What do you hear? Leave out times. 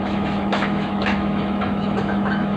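A steady low hum.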